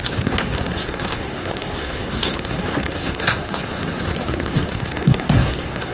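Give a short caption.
A sheet of origami paper being folded and creased by hand: irregular crinkling and rustling, with sharp crackles as folds are pressed flat.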